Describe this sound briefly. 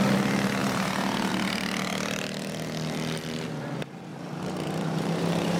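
Two riding lawn mowers' small engines running and revving as they race, their pitch rising and falling over and over.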